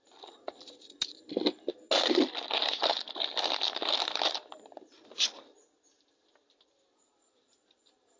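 Close handling noise: rustling and clattering with sharp clicks, loudest for about two and a half seconds in the middle, then it stops abruptly about six seconds in.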